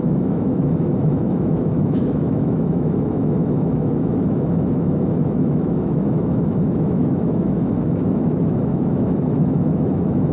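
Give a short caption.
Steady cabin noise inside a jet airliner in flight: the engines and the air rushing past the fuselage make an even, unbroken low rumble.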